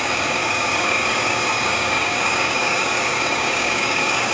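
Blower fan of an Incinolet electric incinerating toilet running steadily while the unit's timer cycle is on: an even whir with a constant high whine.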